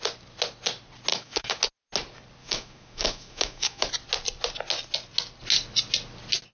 pigeon footsteps on parquet floor
Footsteps of a pigeon walking on a parquet floor.
Recording device: Pixel 4 XL
footsteps, walking, step, steps, hardwood, bird, walk, parquet, noise, floor, wood, feet, pigeon